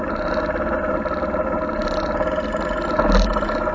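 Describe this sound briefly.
Honda ATC70 three-wheeler's small single-cylinder four-stroke engine running while riding, its note rising and falling with the throttle.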